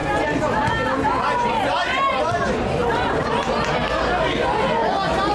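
Several spectators talking and calling out at once, with overlapping voices close to the microphone and a louder call about halfway through.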